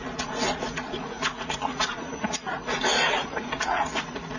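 Close-miked chewing of soft braised pork belly: wet mouth clicks and smacks coming irregularly, with a short noisier stretch about three seconds in.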